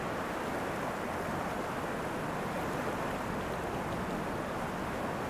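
Fast-flowing river rushing over a rocky bed: a steady, even rush of water.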